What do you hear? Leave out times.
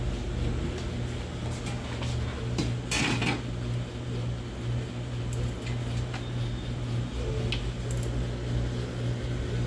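Stainless-steel serving tongs clacking against steel topping trays as toppings are picked up, in a few scattered sharp clicks.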